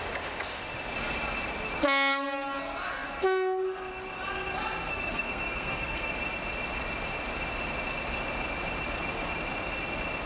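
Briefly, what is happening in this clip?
Train running with a steady rumble.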